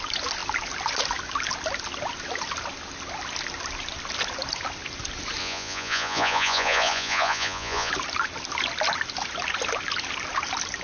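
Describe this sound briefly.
Small waves lapping at the water's edge.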